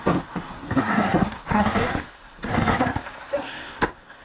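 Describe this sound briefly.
Battery-powered StrikeMaster Lithium ice auger drilling through the ice. It gives short bursts and knocks of the bit.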